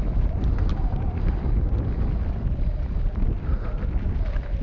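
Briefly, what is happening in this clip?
Loud wind rushing over a helmet-mounted action camera's microphone on a fast mountain-bike descent, mixed with the tyres on loose dirt and frequent short knocks and rattles from the bike over the rough trail.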